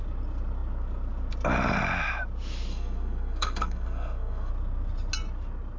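Steady low hum of an idling truck engine, with a short loud rustle about one and a half seconds in and a few light clicks and clinks of food containers being handled.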